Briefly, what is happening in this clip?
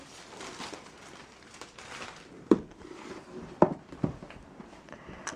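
Thin plastic shrink-wrap crinkling and tearing as it is peeled off a laptop's cardboard box.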